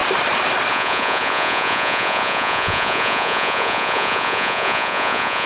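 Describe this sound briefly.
Steady outdoor forest ambience: an even hiss with a continuous high-pitched insect drone and a fainter, lower drone beneath it.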